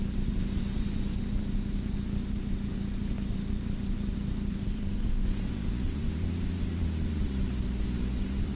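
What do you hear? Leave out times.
A vehicle engine runs with a steady low hum.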